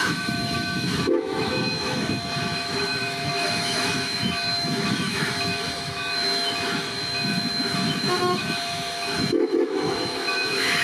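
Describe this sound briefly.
Coal-fired narrow-gauge steam locomotive hissing steam steadily, with three brief low thumps.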